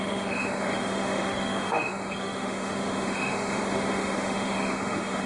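Steady drone of fire trucks' engines running, with a constant low hum and a single sharp knock about two seconds in.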